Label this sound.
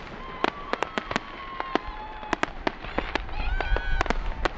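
fireworks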